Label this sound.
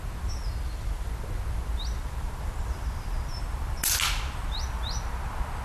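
air rifle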